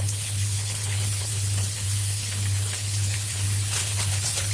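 Potatoes, onions and spices frying in oil in a pan, a steady sizzle and crackle with a few faint pops. A steady low hum runs underneath.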